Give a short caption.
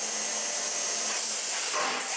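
Brother Speedio S1000X1 CNC machining center cutting an aluminum casting under flood coolant: a steady hiss of coolant spray over a low hum, with whining cutting tones from the boring, drilling and milling passes.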